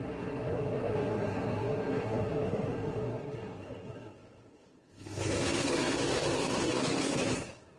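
Electric sewing machine stitching a gathered cotton ruffle. It runs steadily, slows and stops about four seconds in, then makes a louder, faster run of about two and a half seconds before stopping again.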